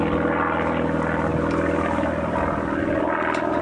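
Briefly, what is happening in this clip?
Propeller-driven light aircraft's engine droning overhead.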